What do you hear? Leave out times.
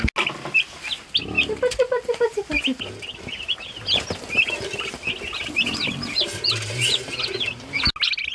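A goat eating noisily from a metal pot, with crackling and clicking chewing sounds. Later, young turkey poults peeping.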